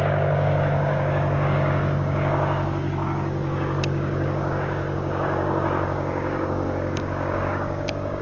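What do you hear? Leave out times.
A CubCrafters Carbon Cub bush plane's piston engine and propeller drone steadily in flight.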